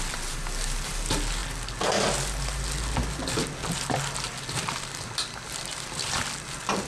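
Plastic-gloved hands mixing and squeezing cooked rice with crumbled seaweed in a stainless steel bowl: crinkling plastic and squishing rice, with scattered knocks against the metal. The loudest knock comes about two seconds in, over a low steady hum.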